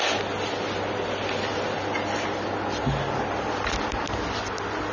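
Scattered light knocks and sharp clicks of a rice grinder's plastic housing being handled and moved aside, with a brief knock just after the start and a few quick clicks about three and a half seconds in.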